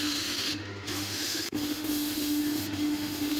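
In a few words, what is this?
wood lathe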